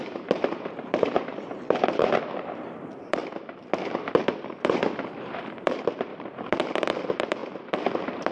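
Aerial firework shells bursting in quick succession: a dense, irregular run of bangs, several a second and often overlapping, each with a short echo.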